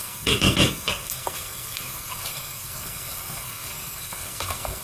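Wooden spoon stirring a thick lentil-and-bulgur mixture in a stainless steel pot, with a quick run of four or five knocks against the pot about half a second in and a few faint scrapes and clicks after.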